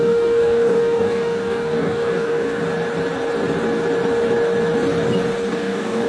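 Ring-rolling mill running as it rolls a red-hot steel ring: a steady, unbroken whine over continuous machine noise.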